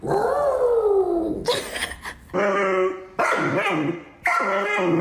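A dog howling: one long howl sliding down in pitch, a short noisy burst about two seconds in, then a run of long, wavering howls with short breaks between them.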